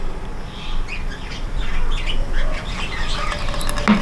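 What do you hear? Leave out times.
Birds chirping on and off in short calls, over a low steady rumble.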